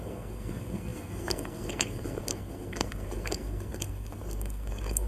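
A person chewing a crisp dark round snack close to the microphone, with small crunches about twice a second.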